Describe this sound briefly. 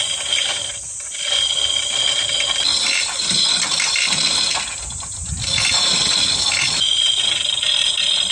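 Manual chain hoists rattling and clicking as their chains are pulled to lower a large cedar log.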